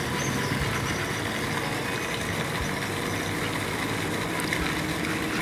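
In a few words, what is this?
ambient noise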